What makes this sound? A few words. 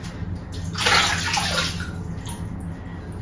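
bathwater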